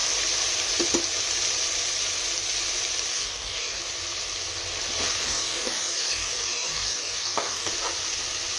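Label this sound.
frying food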